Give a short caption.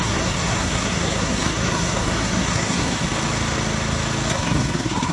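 Harbor Freight Predator 212cc single-cylinder OHV engine running steadily during its break-in run.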